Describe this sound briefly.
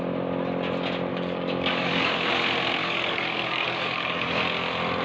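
Engine running steadily to drive a wood chipper, with harsher grinding noise that comes and goes as branches are fed into the cutter.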